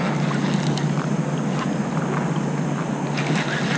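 Fishing reel being wound in against a hooked fish, faint, with scattered light clicks over a steady low hum.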